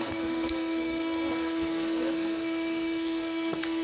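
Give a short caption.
Bee vacuum's motor running with a steady, even-pitched hum as its hose sucks honeybees off the comb.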